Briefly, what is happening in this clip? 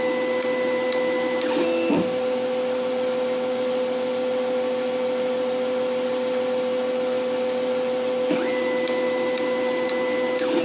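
Stepper-motor-driven automatic tool-changer turret on an Emco Compact 5 CNC lathe indexing.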